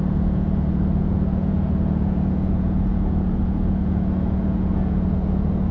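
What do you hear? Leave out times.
Steady low drone of a vehicle cruising at highway speed, heard from inside the cabin: engine and tyre noise with no change in pace.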